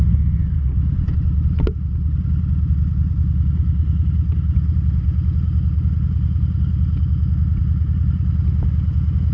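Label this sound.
motorcycle engine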